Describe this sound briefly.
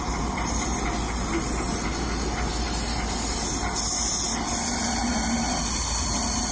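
Miniature live-steam railway running: irregular puffs of steam hiss over steady running noise from the small ride-on train.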